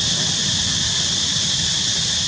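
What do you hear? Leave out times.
Loud, steady, high-pitched insect chorus droning without a break.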